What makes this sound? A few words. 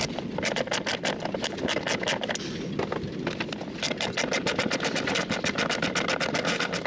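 ratchet wrench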